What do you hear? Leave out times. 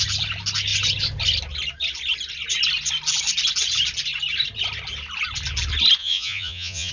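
Budgerigars chattering and warbling without pause, a busy stream of high chirps.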